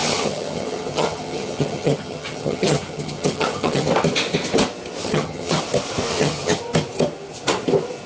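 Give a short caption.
A large knife chopping and slicing through red grouper steaks on a plastic cutting board.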